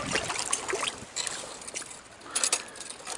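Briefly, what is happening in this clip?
Small trout stream trickling.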